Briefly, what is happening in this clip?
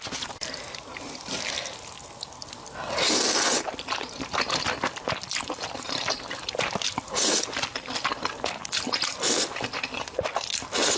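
Close-miked mouth sounds of eating black bean sauce noodles.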